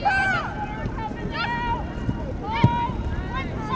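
Women footballers shouting short, high-pitched calls to each other on the pitch, three calls in quick succession, with a single sharp knock about three seconds in.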